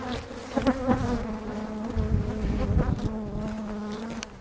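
Agitated, defensive swarm of Africanized honey bees buzzing close around the microphone: a steady hum of overlapping wingbeat tones. A few short knocks sound about a second in and near the three-second mark.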